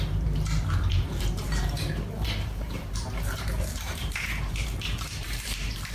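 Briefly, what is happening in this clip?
Close-up eating sounds: wet chewing, lip-smacking and slurping, in short irregular bursts over a steady low hum.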